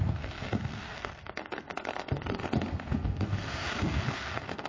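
Aerial fireworks bursting, with a dense, rapid crackle of many small pops over repeated low booms. A hissing sizzle rises briefly about three and a half seconds in.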